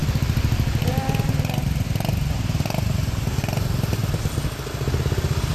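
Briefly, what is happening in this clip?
Small motorcycle engine running at low speed through traffic, heard from the rider's seat.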